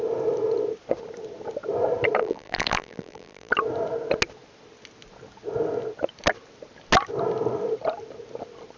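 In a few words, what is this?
water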